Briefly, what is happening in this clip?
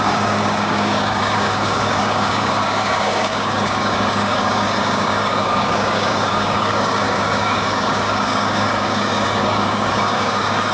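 Scania R580 truck's 16-litre V8 diesel running steadily with a straight-through exhaust, heard from inside the cab.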